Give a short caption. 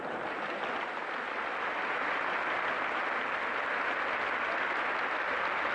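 A large audience in a hall applauding.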